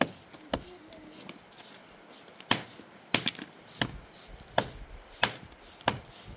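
A series of about ten sharp chopping strikes, one roughly every two-thirds of a second, with a pause of about two seconds after the third.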